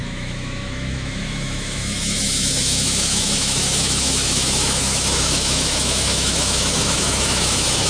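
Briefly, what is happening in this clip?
Engine-driven high-pressure drain jetter running on a single engine with a steady low drone.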